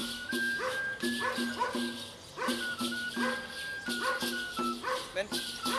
Escandón, Ciudad de México, D.F., Mexico - El barrio
Just around the corner! Mexico City!